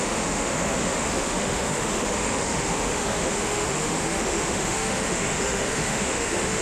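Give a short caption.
Kuntala Waterfall.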